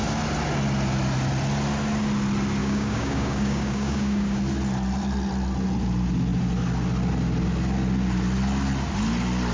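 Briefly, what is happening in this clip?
Off-road vehicle engine revving under load, its pitch rising and falling over and over.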